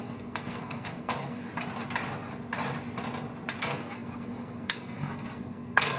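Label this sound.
spatula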